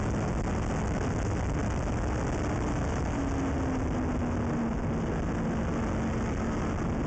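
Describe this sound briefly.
Snowmobile engine running under way on a snowy trail, loud and unbroken.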